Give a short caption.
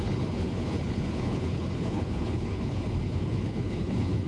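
Steady cabin roar inside a Boeing 737-800 on its descent, engine and airflow noise heaviest in the low end and unchanging in level.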